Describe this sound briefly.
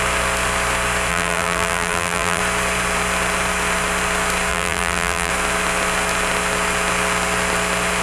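Steady electrical hum and hiss on the Apollo 15 mission audio recording, with several constant tones and no voices.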